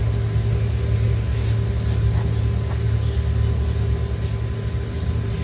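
A steady low hum, with faint, irregular scraping over it from grout being worked into the joints between pool tiles.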